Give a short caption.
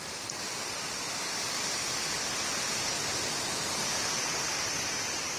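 Small ocean waves washing onto the shore, a steady rushing noise.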